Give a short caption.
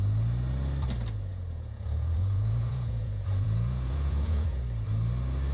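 Wheel loader's diesel engine working its bucket in loose earth.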